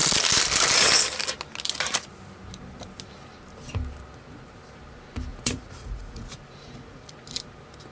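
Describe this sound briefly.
Packaging being opened.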